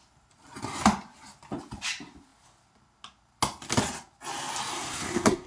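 A corrugated cardboard box being handled and opened: several sharp knocks and taps, then, about two thirds of the way through, a second-long rasp of cardboard or packing tape that ends in another knock.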